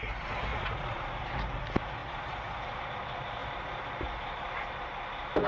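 Caterpillar C13 diesel engine of a concrete mixer truck idling just after start-up, heard from inside the cab. There is a sharp click about one and a half seconds in and a louder knock near the end.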